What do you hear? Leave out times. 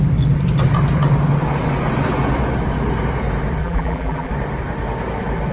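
Running noise of an NJ Transit Comet passenger coach, heard from its vestibule: a steady rumble of the wheels on the rails.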